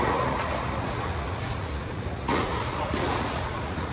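Tennis balls struck by rackets in an indoor tennis bubble. There is a sharp hit right at the start, another about two and a half seconds later and a fainter knock shortly after, each with a short echo, over a steady low rumble.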